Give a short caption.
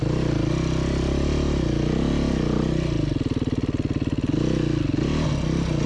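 Enduro dirt bike engine running under the rider, its revs rising and falling again and again with short bursts of throttle.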